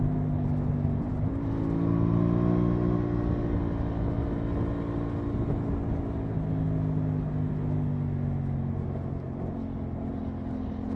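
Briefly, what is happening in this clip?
Aprilia Tuono 660's parallel-twin engine running under way, heard from on the bike. Its note rises under acceleration and drops sharply several times.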